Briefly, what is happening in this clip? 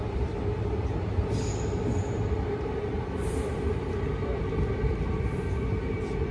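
Hibiya Line subway train heard from inside the car.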